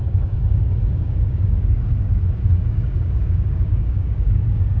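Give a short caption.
Steady low rumble inside a moving car's cabin as it drives with its tyres running through floodwater.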